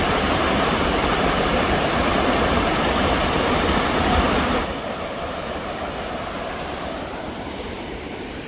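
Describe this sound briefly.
Rushing water of a river cascading over rocks in a steady, even rush.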